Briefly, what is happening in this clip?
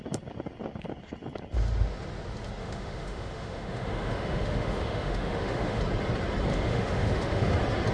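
A gas fire pit burning over fire glass, with light irregular ticks and crackles.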